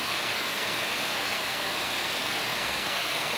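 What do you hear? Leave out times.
Heavy rain pouring steadily on corrugated tin roofs and trees, a dense even hiss that does not let up.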